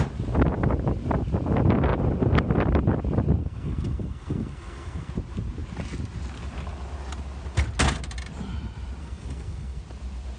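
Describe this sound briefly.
1963 Ford Falcon's 144 cubic inch inline six running while people settle into the car.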